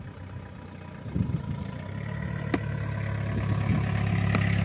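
Old Volkswagen Gol hatchback's engine getting louder as the car drives up and stops close by, then idling steadily.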